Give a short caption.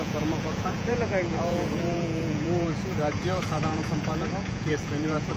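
A man speaking steadily into reporters' microphones, over a constant low background rumble.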